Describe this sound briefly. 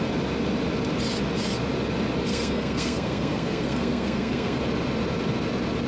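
Paint booth exhaust fan running steadily with a faint constant whine, overlaid by clusters of short spray hisses.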